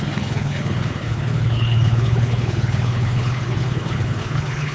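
A motor vehicle engine running with a steady low hum. It grows a little louder through the middle and eases off toward the end.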